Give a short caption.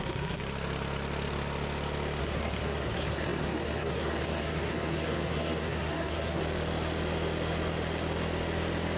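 Motorcycle engine running steadily while riding along a road.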